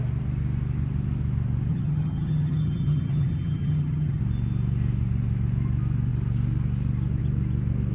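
An engine running steadily at one speed, a deep even drone with no change in pitch.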